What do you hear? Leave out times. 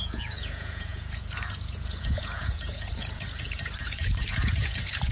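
A coiled wire whisk beating eggs in a glass bowl, the wire clicking rapidly against the glass.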